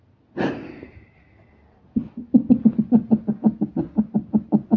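A woman laughing: a breathy outburst about half a second in, then from about two seconds in a long run of quick, even "ha" pulses, about six a second.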